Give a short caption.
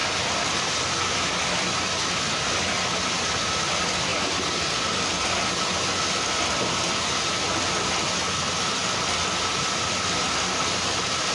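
Screw-type oil expeller pressing mustard seed, running with an even mechanical din and a thin, steady whine.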